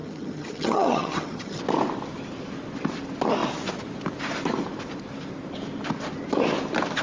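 Tennis ball struck back and forth in a baseline rally on clay: about five sharp racket hits, one every one to two seconds, over a faint stadium background. Near the end the crowd noise swells.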